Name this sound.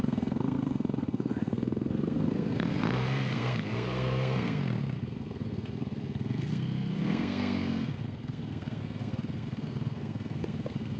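dirt bike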